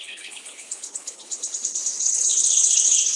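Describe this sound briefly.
Birds chirping and calling rapidly, with a brief high insect buzz.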